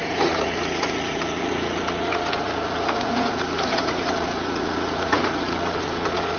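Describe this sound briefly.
The 20 hp Honda engine of a hydraulic box-wedge log splitter running steadily.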